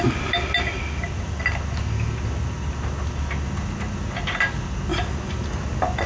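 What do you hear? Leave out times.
Light metallic clinks, taps and short ringing pings as a cast hydraulic manifold is handled and fitted against a tractor engine block.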